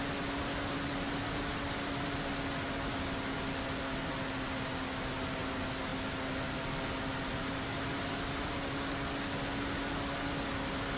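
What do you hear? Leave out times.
Electric motor and propeller of a Freewing P-51D foam model plane in flight, heard from a camera on the fuselage: a steady whine over a heavy rush of air.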